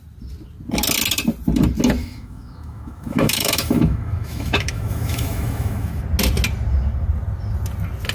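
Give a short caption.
Ratchet wrench clicking in short bursts while tightening the ball-joint nut of a car's rear upper control arm.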